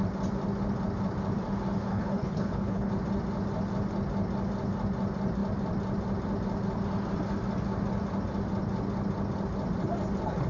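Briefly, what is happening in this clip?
Routemaster double-decker bus's diesel engine running at steady low revs, heard from the front of the upper deck.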